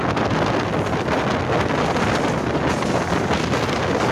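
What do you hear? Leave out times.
Steady wind buffeting the microphone, held out of the open door of a moving Mumbai suburban local train, over the train's running noise.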